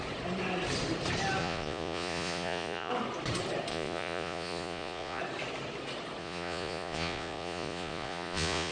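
A few sharp thuds of strikes landing on a heavy punching bag, the loudest a little before the end, with a low voice talking in between.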